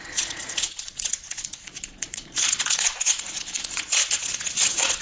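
Plastic wrapper of a 2013 Score football card pack being crinkled and torn open by hand: a run of sharp crackles, densest in the second half.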